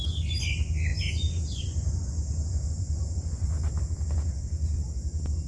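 Small birds chirping in quick, gliding notes for about the first two seconds, over a steady high insect drone and a low rumble.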